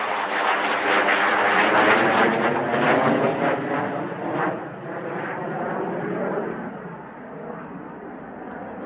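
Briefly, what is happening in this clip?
Mitsubishi F-2A fighter's single General Electric F110 turbofan at takeoff power.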